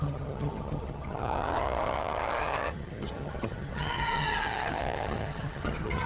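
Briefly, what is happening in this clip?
Badminton doubles rally: rackets striking the shuttlecock in short sharp cracks, and court shoes squeaking on the court mat.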